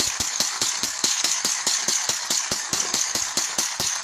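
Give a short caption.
A hand-held firework burning.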